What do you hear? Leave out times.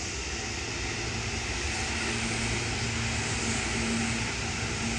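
JR 205 series electric train passing.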